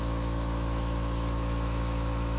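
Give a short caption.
Air plasma cutter on a CNC table cutting 2 mm stainless steel: a steady loud hiss and hum.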